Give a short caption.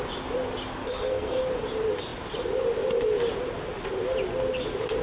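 A dove cooing over and over in short, low phrases, with faint chirps from small birds above it.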